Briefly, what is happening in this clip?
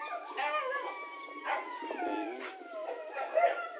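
An animal whining and howling in several overlapping cries that glide in pitch, mostly falling.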